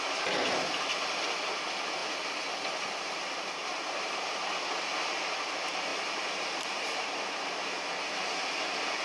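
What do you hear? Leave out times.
Ice truck's loading machinery running steadily as ice is fed through the hopper and chute to a fishing boat.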